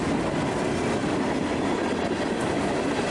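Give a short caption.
Diesel freight train passing close by at a grade crossing.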